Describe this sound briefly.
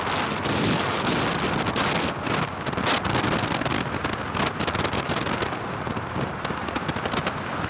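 Wind buffeting the phone's microphone on a moving two-wheeler at highway speed.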